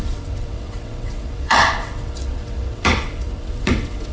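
Ratchet and socket on a brake caliper bolt: three sharp metallic clicks and knocks, the loudest about two seconds in, as the bolt is worked in by hand.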